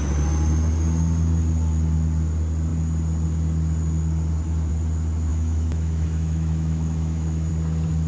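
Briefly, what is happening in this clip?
Engine noise aboard a moving craft.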